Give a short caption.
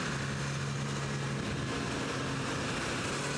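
Honda CB1000R's inline-four engine running steadily at cruising revs, heard from the riding bike together with heavy wind rush. The engine note steps up and down a few times as the throttle is eased on and off through the bends.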